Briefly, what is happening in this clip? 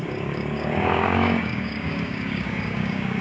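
Vehicles passing along a street, swelling and fading several times.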